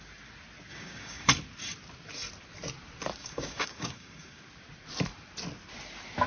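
Sharp, irregular knocks and clinks of a knife and metal skewers on a wooden cutting board while raw marinated meat is worked. A loud one comes about a second in, then a quick run of them over the next few seconds.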